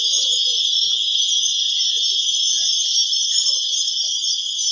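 A steady, loud, high-pitched drone of forest insects, easing slightly near the end.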